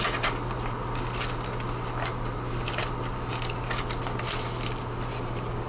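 Paper dollar bills being handled and counted: soft rustles and light crisp flicks of the notes, over a steady low hum.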